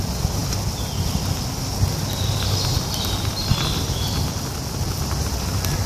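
A lighter flicked a few times with faint sharp clicks while held to birch-bark tinder in the top of a wood gas stove, the top-lighting of the stove, over a low steady rumble.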